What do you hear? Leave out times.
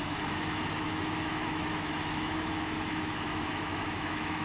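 Crawler bulldozers' diesel engines running steadily as the machines work.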